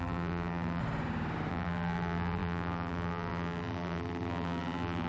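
A steady engine-like drone, even in level throughout, with no speech over it.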